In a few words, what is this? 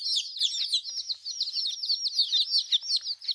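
chicks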